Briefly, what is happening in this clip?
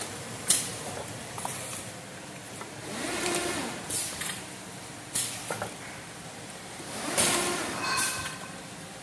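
FB1000 semi-automatic assembly machine running: a steady hum.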